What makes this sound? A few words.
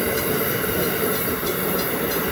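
passenger train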